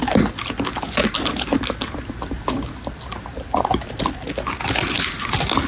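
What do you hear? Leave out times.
Husky chewing a dried cod skin treat.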